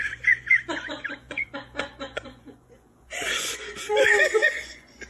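A person laughing in a run of short chuckles, a brief pause about two and a half seconds in, then a louder burst of higher-pitched laughter.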